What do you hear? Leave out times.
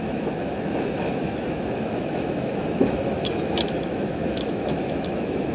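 R68 subway car running along the track, heard from on board: a steady rumble of wheels on rail with a faint, steady high whine.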